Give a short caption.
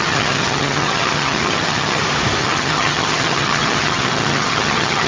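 Thick goulash simmering in a pot over a wood fire: a steady bubbling hiss.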